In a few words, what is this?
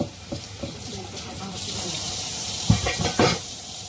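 water tap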